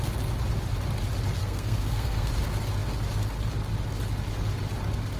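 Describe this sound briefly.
Steady noise inside a car's cabin on an expressway in a heavy downpour: a low road and engine rumble under an even hiss of rain beating on the car and wet tyres on a flooded road.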